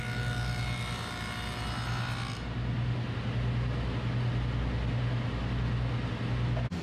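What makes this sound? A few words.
table saw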